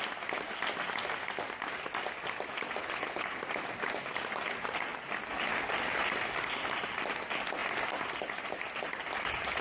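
Audience applauding: many hands clapping together in a steady, dense stream.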